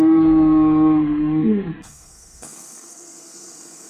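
A woman's long scream at a steady pitch for nearly two seconds, dropping in pitch as it ends: her shriek as ice-cold water drenches her. It is followed by quieter background.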